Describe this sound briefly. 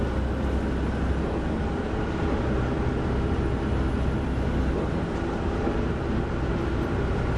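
Volvo B7TL double-decker bus with a Wright Eclipse Gemini body, heard from the upper deck while under way: a steady diesel drone and road noise, with a slight cooling-fan whine running through it as several steady tones.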